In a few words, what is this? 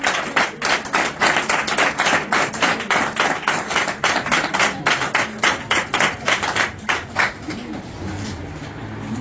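hand clapping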